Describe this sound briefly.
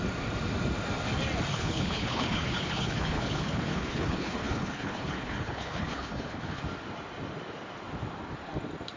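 Low-floor electric street trams rolling past along with road traffic: a steady rumble and hiss of wheels on rail.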